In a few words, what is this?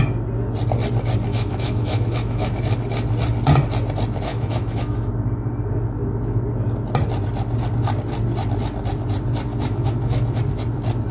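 food scraping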